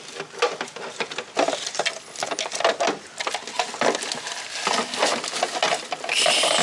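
Hard plastic toy parts clicking and knocking as a toy garbage can is handled on the back of a Bruder toy garbage truck, with shredded paper rustling, loudest near the end.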